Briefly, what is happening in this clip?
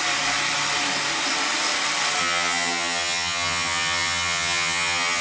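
Handheld angle grinder running steadily with a wire cup wheel, scrubbing the surface of a cast iron brake drum to prepare it for welding. A steady motor whine over a hiss.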